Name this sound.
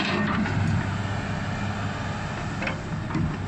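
excavator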